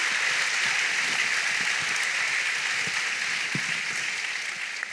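Audience applause, a steady mass of clapping that thins out and dies away near the end, with a couple of sharp knocks about five seconds in.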